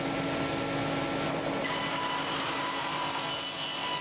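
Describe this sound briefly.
Hydraulic board edger running steadily with a constant hum and high whine, boards being fed through and sawn along their edges, with a few short knocks along the way.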